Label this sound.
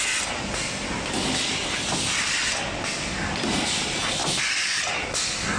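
paper plate machine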